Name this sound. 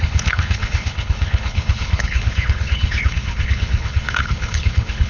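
engine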